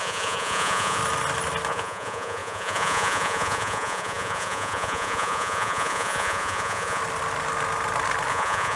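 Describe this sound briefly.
John Deere 331G compact track loader running a forestry mulcher head, grinding pepper trees into mulch. A steady machine whine runs under repeated swells of shredding noise as the drum bites into the wood.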